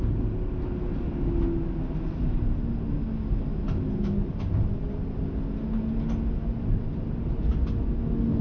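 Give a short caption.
A TTC streetcar rolling along, heard from inside: a steady low rumble of wheels on rail with scattered clicks.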